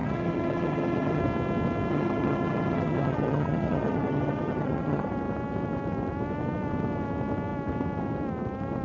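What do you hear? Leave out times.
Parrot Disco fixed-wing drone's electric motor and propeller in flight.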